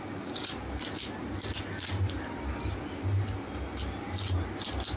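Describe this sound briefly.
Plastic 3x3 Rubik's cube being turned by hand: a quick, irregular series of light clicks as the layers snap round.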